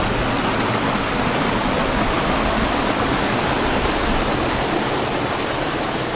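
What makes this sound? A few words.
stream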